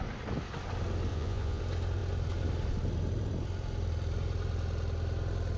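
BMW F800GS parallel-twin engine running steadily at low speed on a dirt track, heard on board the motorcycle. It cuts in abruptly just after the start.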